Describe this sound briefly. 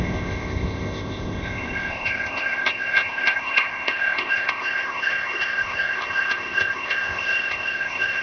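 Railroad crossing warning bell ringing in steady, regular strokes.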